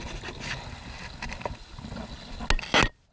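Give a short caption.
Muffled handling noise on a plastic sit-on-top kayak, heard through a sealed waterproof camera housing.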